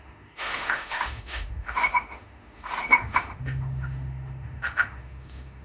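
Irregular bursts of rustling and scraping, with a low steady hum coming in about halfway through.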